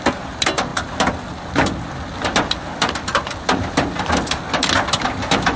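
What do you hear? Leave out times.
Hailstones pelting down and striking the ground in a dense, irregular patter of sharp impacts over the rush of a heavy hailstorm.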